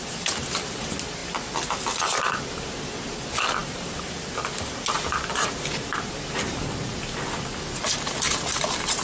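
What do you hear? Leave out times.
A kitten playing with toys: irregular rustles, scratches and small clicks as it paws and bites at a plastic ball-track toy and a feather lure on a string, with a few louder rustling bursts.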